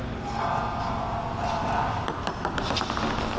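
Ping-pong ball rolling along a skatepark grind rail with a steady rolling sound, then clicking in about five quick light bounces a little over two seconds in.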